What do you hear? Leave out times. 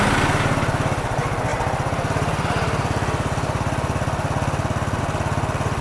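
Honda Super Cub's small single-cylinder four-stroke engine running while the bike rides along, with wind and road noise.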